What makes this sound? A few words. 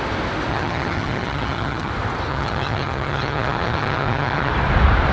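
jet airliner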